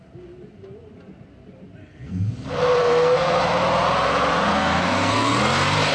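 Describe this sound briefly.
Ford F-150 pickup doing a burnout.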